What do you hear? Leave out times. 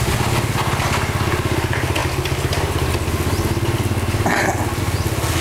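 Small motorcycle engine idling close by: a steady low throb with a fast, even pulse.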